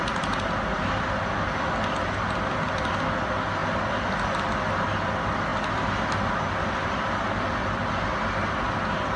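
Steady machine hum and hiss of equipment in the room, with a few faint scattered clicks.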